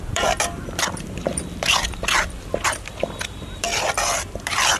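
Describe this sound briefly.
A steel spatula scraping around a black iron kadai, stirring thick ground-paste curry gravy.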